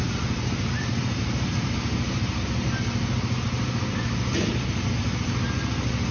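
Steady low motor hum, with a brief knock right at the start and another about four and a half seconds in.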